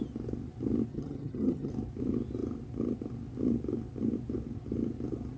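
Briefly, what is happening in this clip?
Mother cat purring steadily, a continuous pulsing purr, as her one-week-old kittens nurse at her belly.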